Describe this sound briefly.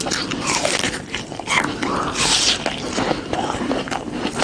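Close-up crunching and chewing of a red American apple: sharp, irregular crunches as the crisp flesh is bitten and chewed.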